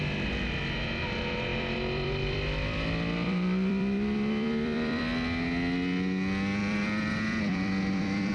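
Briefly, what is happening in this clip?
Yamaha YZF-R1 sport bike's inline-four engine at speed, with pitch climbing under hard acceleration and dropping with each gear change and as it slows into corners. Steady wind rush runs underneath.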